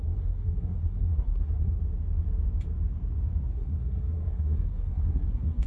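Twin MerCruiser 7.4 L V8 inboard engines running at low speed with a steady low rumble while the boat is manoeuvred on its shifters and throttles. Two short sharp ticks sound about three seconds apart.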